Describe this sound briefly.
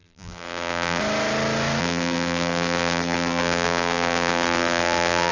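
Holden 308 cubic-inch V8 making a full-throttle power pull on an engine dyno.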